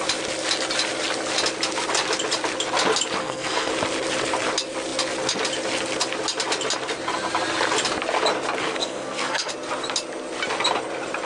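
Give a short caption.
Gloved hands mashing and mixing a potato, egg and vegetable salad in a large stainless steel bowl: irregular wet squelches and clicks, over a steady background hum.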